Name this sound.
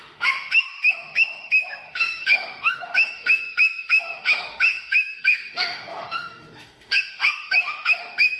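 dog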